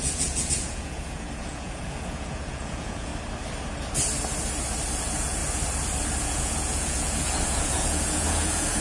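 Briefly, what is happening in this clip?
Narrow-gauge NDM1 diesel locomotive drawing a train past close by, its engine rumble growing steadily louder.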